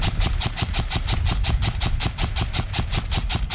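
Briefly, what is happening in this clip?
Airsoft gun firing on full auto.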